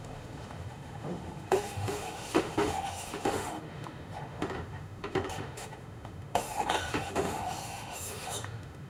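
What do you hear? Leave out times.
Steel spoon stirring jaggery syrup in a stainless-steel pan.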